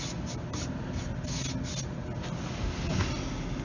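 A small bristle brush stroking and dabbing colour onto wood, with several brief swishes in the first two seconds and fainter brushing after.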